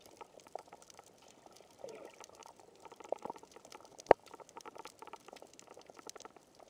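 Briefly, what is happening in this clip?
Underwater sound picked up through a GoPro's waterproof housing: a steady, muffled crackle of many tiny clicks and bubbling water.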